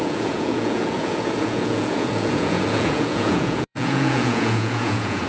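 Countertop blender running steadily, puréeing sweet corn kernels in milk, with a sudden brief break about three and a half seconds in before it runs on.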